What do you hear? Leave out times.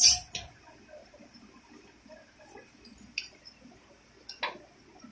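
Scattered clicks and knocks of a plastic ride-on toy car being handled.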